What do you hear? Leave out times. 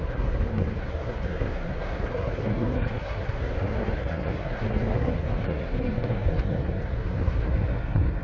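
Electric skateboard riding: wind buffeting the microphone over the rumble of the wheels on asphalt, with a steady whine from the direct-drive hub motors that drifts slightly in pitch.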